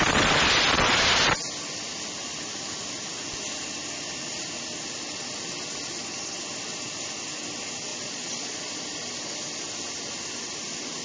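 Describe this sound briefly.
CNC wood router with air-cooled 4.5 kW spindles working a wooden door panel.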